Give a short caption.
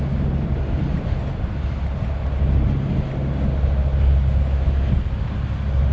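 Steady low rumble of road traffic.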